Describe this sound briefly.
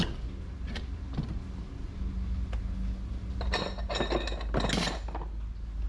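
Metal hardware being handled and set down: scattered clinks and knocks.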